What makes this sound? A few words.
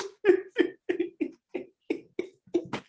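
laughter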